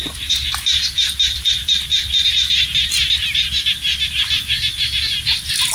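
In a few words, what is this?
animal chorus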